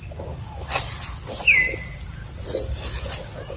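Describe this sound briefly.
A macaque chewing soft papaya, with small wet smacks and a couple of brief rustles.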